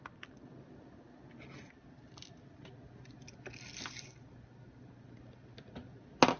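Beeswax pellets being scooped from a plastic bag with a spoon and tipped into a glass measuring cup: faint crunching and crinkling, a brief rustle about halfway, then two sharp clicks about six seconds in.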